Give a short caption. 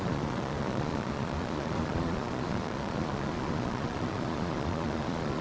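Fast, high river current rushing over a rocky bed: a steady, loud hiss of moving water close to the microphone.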